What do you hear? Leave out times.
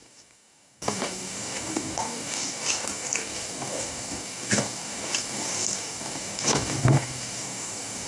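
Close-up mouth sounds of someone chewing a wad of toilet paper: scattered wet clicks and smacks.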